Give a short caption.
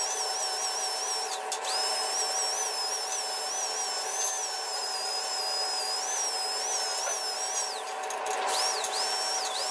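Steel parts being cleaned up with tools.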